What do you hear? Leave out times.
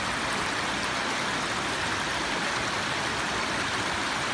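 Shallow creek rushing steadily over rock ledges and boulders, a constant even rush of flowing water.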